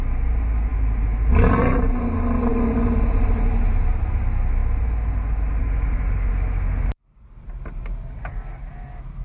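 Dodge 5.7-litre HEMI V8 idling with a deep rumble, blipped once in a short rev about one and a half seconds in. The engine sound cuts off abruptly past the middle, leaving quiet background with a few light clicks.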